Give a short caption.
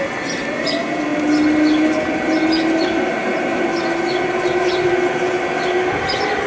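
Electric motor and gear whine of LGB G-scale Rhaetian Railway model locomotives running slowly over garden-railway track, the whine slowly rising and falling in pitch as the train changes speed, with wheel rumble on the rails.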